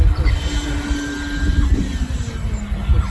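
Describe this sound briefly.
Wind buffeting the microphone in irregular gusts, over the faint whine of a distant electric E-flite Carbon-Z Yak model aerobatic plane whose pitch slides slowly up and down as it manoeuvres.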